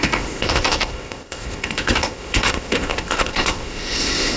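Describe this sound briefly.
Typing on a computer keyboard in quick runs of keystrokes.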